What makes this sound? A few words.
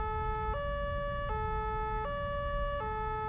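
siren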